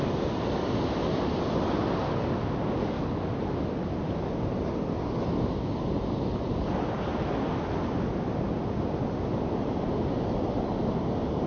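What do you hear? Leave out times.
Surf breaking on the beach, a steady rushing wash with wind buffeting the microphone.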